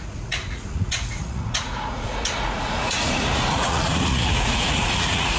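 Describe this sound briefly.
Electric express train, a Class 91-hauled InterCity 225, approaching and passing at speed.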